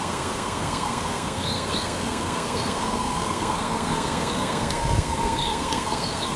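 Outdoor lakeside ambience: a steady hiss and drone, with small birds chirping in short calls throughout. There is a soft low thump about four and a half seconds in.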